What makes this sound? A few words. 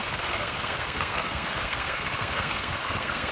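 motorcycle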